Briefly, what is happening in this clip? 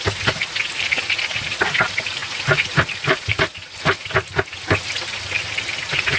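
Chef's knife chopping a shallot on a plastic cutting board, sharp taps in quick irregular runs, over steady sizzling of tofu frying in oil.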